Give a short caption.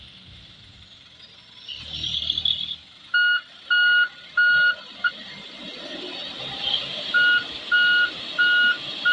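Dump truck diesel engine running under load while the tipper bed lifts.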